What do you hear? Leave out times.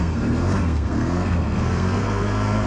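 Can-Am Outlander 570 XMR ATV's V-twin engine running under load in four-wheel drive, revs rising and falling as it climbs.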